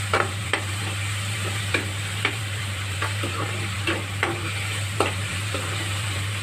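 Chopped onion, tomato and capsicum sizzling in hot oil in an aluminium kadai, while a metal spatula stirs them and scrapes and taps against the pan again and again.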